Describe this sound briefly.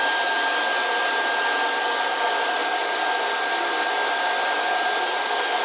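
Electric blow dryer running steadily, an even rush of air with a thin high whine held throughout.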